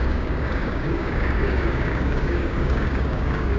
Brussels, Berlaymont building, smoking area
PCM-M10, SP-TFB-2, binaural.
City of Brussels, Belgium